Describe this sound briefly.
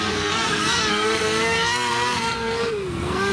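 Youth racing quads running laps on a dirt oval, their small engines droning and revving.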